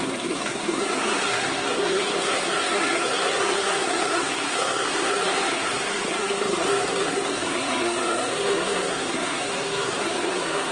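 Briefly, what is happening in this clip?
Petrol-fuelled MC2700 portable generator's small engine starting up: a few faint clicks.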